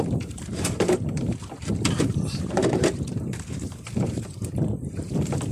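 Wind buffeting a phone microphone in uneven low rumbling gusts, out on the open sea aboard a small outrigger fishing boat.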